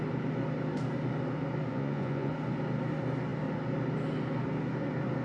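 Steady low hum of room background noise, with a faint click just over half a second in.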